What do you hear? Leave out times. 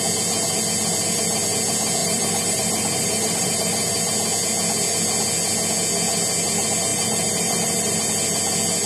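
Hotpoint Ariston washing machine running with a steady hum, unchanging throughout.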